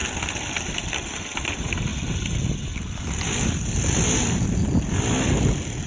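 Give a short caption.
Percival Provost model aircraft's engine and propeller. It is fainter while the model flies at a distance.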